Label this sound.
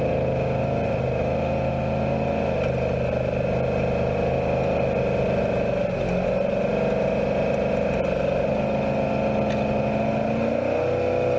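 race car engine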